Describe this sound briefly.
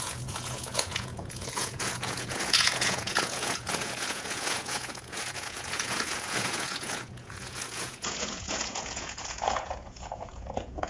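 Clear plastic bag crinkling and rustling as hands squeeze, gather and twist the bag of flakes at its open end.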